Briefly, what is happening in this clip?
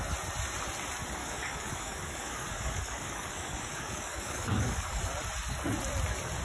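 Water from pipes and jets pouring and splashing steadily into a koi pond.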